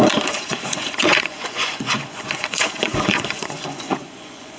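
Rolling pin rolling out noodle dough on a floured wooden tabletop: irregular rubbing and scraping with a few sharp knocks of the pin against the wood, dying away about four seconds in.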